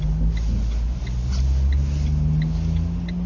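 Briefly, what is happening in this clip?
Car engine and road rumble heard from inside the cabin.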